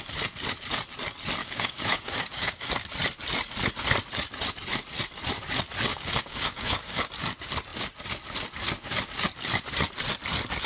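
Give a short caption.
Metal crown bottle caps shaken together, rattling steadily as a dense run of clinking clicks.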